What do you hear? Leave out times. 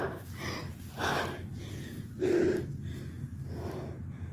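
A person breathing hard.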